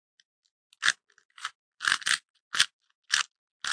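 Rubik's Cube layers being twisted by hand: about seven quick plastic clicking turns, roughly two a second, as a move sequence to orient the last-layer corners is worked through.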